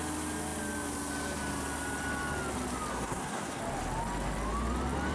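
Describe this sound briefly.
Kawasaki 90ZV wheel loader's diesel engine revving up and down over and over.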